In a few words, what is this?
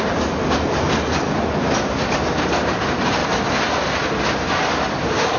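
freight train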